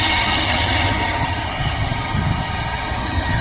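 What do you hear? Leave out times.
Electric air pump running steadily, blowing air into the chamber of an inflatable PVC boat.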